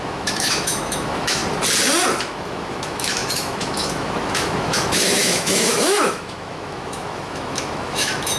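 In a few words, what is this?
ratchet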